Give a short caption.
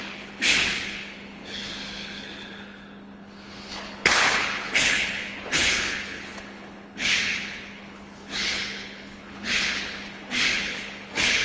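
Karate kata: about twenty sharp snaps, one with each strike or block, each ringing briefly in the hall.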